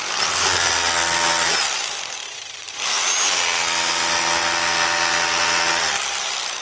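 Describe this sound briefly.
Bosch GBH 2000 2 kg hammer drill with a chisel bit, hammering out mortar and a crumbling brick.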